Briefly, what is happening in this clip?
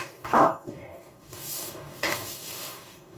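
A small dish set down on the table: a light clink.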